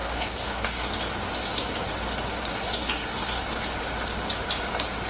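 Chả giò (Vietnamese egg rolls) deep-frying in a pan of hot oil: a faint, steady sizzle scattered with small pops and crackles as the rolls are turned.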